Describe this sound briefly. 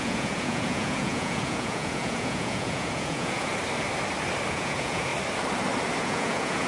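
Small forest waterfall cascading over rocks close by, with a loud, steady rush of falling water.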